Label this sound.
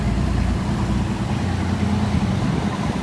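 boat engine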